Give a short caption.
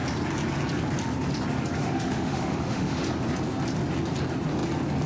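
Starship's Super Heavy booster with its 33 Raptor rocket engines firing during ascent: a steady, loud rumble full of dense crackling.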